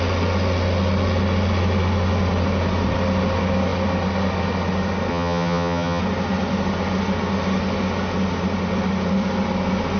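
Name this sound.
excavator engine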